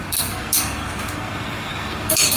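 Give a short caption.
A metal spoon scraping and clinking against a ceramic bowl and a frying pan as a whipped egg mixture is spooned into the pan.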